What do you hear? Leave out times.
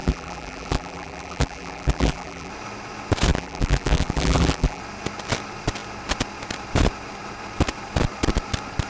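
Analog 5.8 GHz FPV video receiver's audio output hissing with static that cuts in and out in bursts and rapid crackles, with quieter stretches of faint steady hum between them. The static is the sign of the radio link fading, as the picture breaks up at the same moments.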